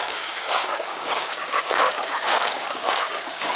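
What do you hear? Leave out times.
Footsteps of a hiker walking a woodland trail, an irregular series of crunching steps with brush rustling.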